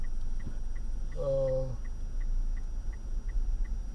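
Steady low road and engine rumble inside a moving car's cabin, with a faint regular ticking about three times a second. A person gives one short drawn-out vocal sound, like an 'uhh', about one and a half seconds in.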